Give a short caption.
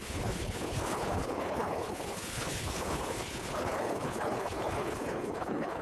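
Rough sea surging and foaming in a deep hole in coastal rock, with surf breaking along the shore, heavily mixed with wind buffeting the microphone.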